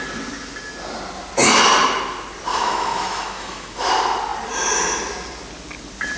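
A lifter breathing hard during a heavy barbell back squat set: one loud, sharp breath blown out about one and a half seconds in, then several shorter, weaker breaths.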